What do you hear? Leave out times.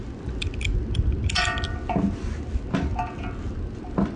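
A 13 mm socket on a steel extension bar being pressed down over valve stem seals on a BMW M54 cylinder head's valve guides: a series of sharp metallic clicks and clinks, two of them ringing briefly.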